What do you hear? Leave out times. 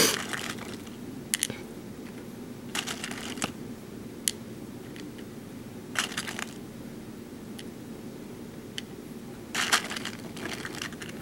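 Small BeadOs beads clicking and rattling as fingers pick them out of a plastic sorting tray and press them into a plastic pegboard template: scattered light clicks and short rattles.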